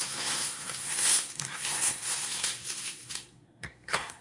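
Clear plastic protective film crinkling and being peeled back from a sticky diamond-painting canvas as hands work it, a dense rustling for about three seconds, then a few short crackles near the end.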